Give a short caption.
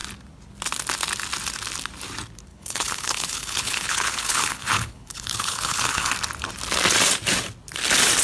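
Foam-bead slime (floam) being poked, squeezed and stretched by hand, the tiny foam beads crunching and crinkling in repeated squeezes.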